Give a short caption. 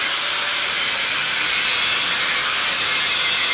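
Handheld angle grinder grinding down welds on steel box section: a steady high whine with a rasping scrape.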